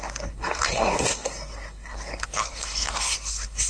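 Carbon-fibre tube being pushed and twisted through a foam model aircraft's polystyrene nose to cut a wire channel: an irregular crunching and creaking of the foam, with sharper cracks about a second in and near the end.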